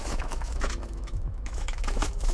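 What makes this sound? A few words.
parcel wrapping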